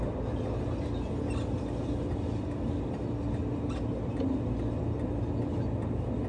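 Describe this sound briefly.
Heavy vehicles' diesel engines running steadily, a deep, even drone.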